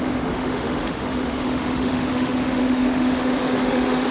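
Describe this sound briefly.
Road traffic: cars driving past on a multi-lane road with steady tyre and engine noise, and the even hum of a car engine as a car pulls up close.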